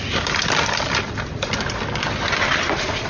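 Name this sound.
waffle maker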